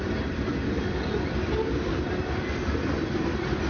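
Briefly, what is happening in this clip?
Coal train's hopper cars rolling past close by, a steady loud rumble of steel wheels on the rails.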